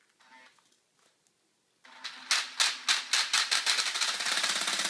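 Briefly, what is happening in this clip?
Cordless drill spinning a homemade magnet flywheel mechanism, running steadily.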